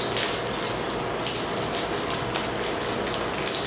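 Shiny plastic toy wrapper crinkling and crackling in small hands as it is worked open, in a steady run of irregular sharp crackles.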